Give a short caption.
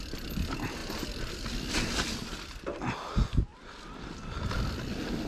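Cube Stereo Hybrid electric mountain bike riding down a leaf-covered dirt trail: tyres rolling and the bike rattling over the ground.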